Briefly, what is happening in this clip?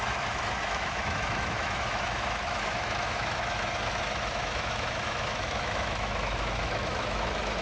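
Scania R450's 13-litre straight-six diesel idling steadily.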